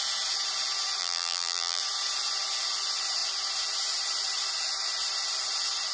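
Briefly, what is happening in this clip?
Dremel cordless electric screwdriver running steadily with a high whine as it backs out the screw that releases the track tensioner on an RC crawler's track unit.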